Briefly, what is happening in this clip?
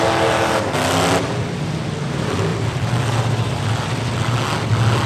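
Engines of several demolition-derby stock trucks running loud and revving up and down, with a few sharp hits of trucks ramming each other.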